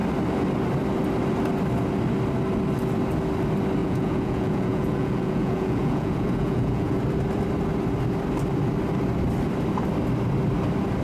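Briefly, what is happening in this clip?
Airbus A321's jet engines heard from inside the cabin while taxiing.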